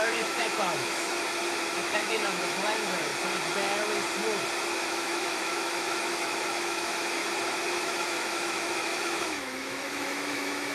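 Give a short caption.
High-speed blender motor running steadily with a whine, blending a thick coconut-pulp mixture.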